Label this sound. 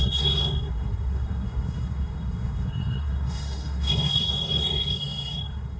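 car horn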